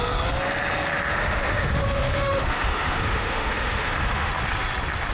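72V Sur Ron electric dirt bike riding along a dirt trail: a thin motor whine that rises slightly and then fades about halfway through, over a steady rumble of tyres and wind.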